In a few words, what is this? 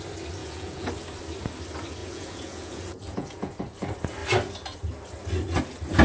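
water tap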